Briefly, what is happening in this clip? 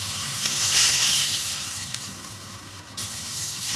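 Minced-meat patty sizzling in a hot ridged grill pan while a slotted spatula is worked under it and the patty is turned over.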